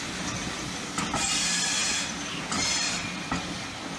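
Railway passenger carriages rolling slowly away behind a steam locomotive, the wheels knocking over rail joints a few times, with a brief high-pitched wheel squeal about one and a half seconds in.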